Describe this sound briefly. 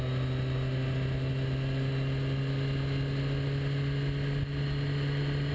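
Motorcycle engine running at steady road speed, with wind rushing past the bike-mounted camera.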